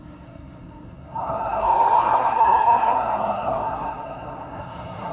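A man's slow, audible breath out through the open mouth, a deliberate meditation breath. It starts about a second in, eases off, then swells again near the end.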